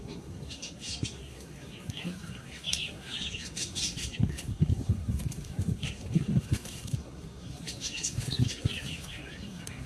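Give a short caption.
Many short, high bird chirps throughout.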